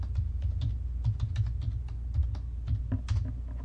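Typing on a computer keyboard: a quick, uneven run of key clicks as a login password is entered, stopping about three seconds in. A steady low hum runs underneath.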